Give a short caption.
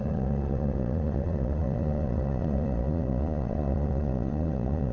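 Motorcycle engine running steadily at cruising speed on a dirt road, mixed with wind and road noise at a bike-mounted microphone.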